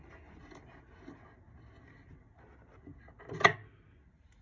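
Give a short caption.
Screwdriver working screws out of a wooden batten that holds a boat's battery in its box, with scraping and small clicks.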